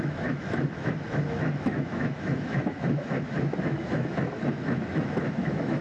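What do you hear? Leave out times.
SECR H class 0-4-4T steam tank locomotive No. 263 and its train running along the line, heard close up: a steady rumble with the wheels rattling and clicking over the rail joints.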